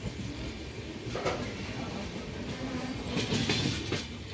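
Passenger train running, heard at an open carriage door: a steady rumble of wheels on the track, with a few clickety-clack clicks over the rail joints, about one and a half seconds in and again near the end.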